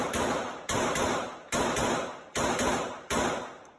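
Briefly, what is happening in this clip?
Glock 19X 9mm pistol fired at an indoor range.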